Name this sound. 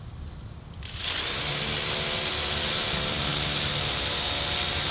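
hammer drill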